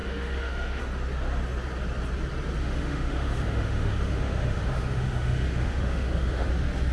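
Street traffic: the steady low rumble of vehicle engines, growing heavier about halfway through as a vehicle comes close. A brief high steady tone sounds in the first second.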